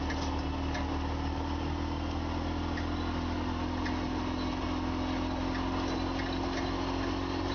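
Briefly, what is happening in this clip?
A motor vehicle's engine running steadily.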